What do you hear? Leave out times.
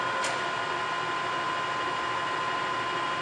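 Bed-type milling machine running steadily with a constant whine, as its head is demonstrated on automatic vertical feed.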